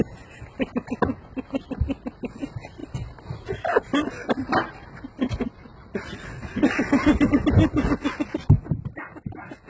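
People laughing hard in quick repeated bursts, mixed with a few words. The laughter is loudest about three quarters of the way through.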